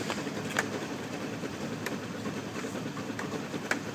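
Motor scooter engine idling faintly, a steady low hum with a few light ticks.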